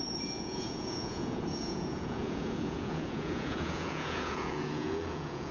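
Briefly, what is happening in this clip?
Light-rail train's steel wheels squealing in several high steady tones over the rumble of the train running on the track.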